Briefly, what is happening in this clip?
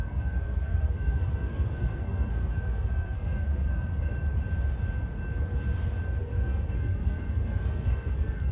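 Freight train of autorack cars rolling steadily past at close range: a deep continuous rumble with faint clicks of wheels over rail joints. A steady high-pitched tone runs throughout.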